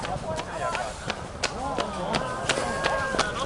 sunday afternoon football match
Berlin, Germany, 20 February 2011